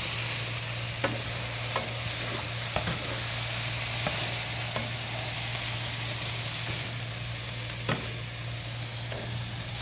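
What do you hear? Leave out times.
Ground beef, onion and green peppers sizzling in a nonstick frying pan as they are stirred with a plastic slotted spatula, with occasional clicks of the spatula against the pan.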